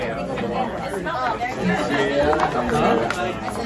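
A roomful of people chatting at once: many voices overlapping, with no single clear speaker.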